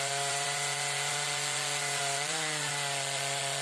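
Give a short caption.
Husqvarna 480 CD two-stroke chainsaw running under load as its bar cuts deep into a large hard beech log.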